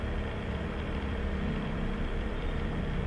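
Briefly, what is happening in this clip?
Steady low rumble and hiss of an idling engine, with faint steady hum tones and no sudden events.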